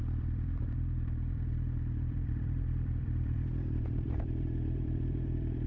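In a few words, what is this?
motorcycle engine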